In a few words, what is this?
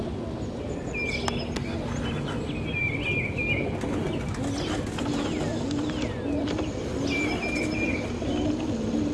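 pigeon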